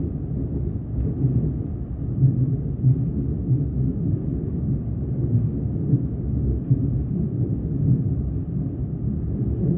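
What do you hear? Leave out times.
Steady low rumble of a Siemens Nexas electric train running along the track, heard from inside the carriage.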